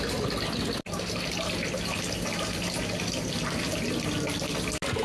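Water running steadily from the bamboo spout of a sensor-activated temizu purification fountain into its stone basin. The sound cuts out for an instant about half a second in and again near the end.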